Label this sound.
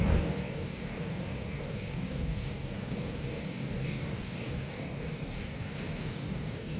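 wind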